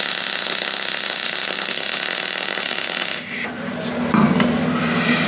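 Deca Decastar 150E MIG welder's gas-shielded arc crackling steadily for about four seconds, with the wire feed turned up a little, then cutting off abruptly as the torch is lifted. About a second later there is a single sharp click, and a low steady hum remains.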